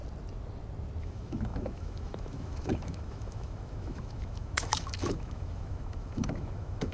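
Small waves lapping against a plastic kayak hull over a low steady rumble, with scattered light knocks and taps, the sharpest pair about four and a half and five seconds in.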